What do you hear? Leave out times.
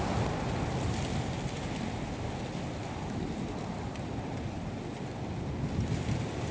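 Steady wind blowing across the microphone, a low rushing noise that swells and eases in gusts.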